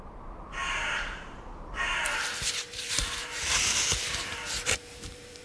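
Stiff plastic photo-album pages rustling and crinkling as they are handled and turned, with sharp clicks and a louder click near the end.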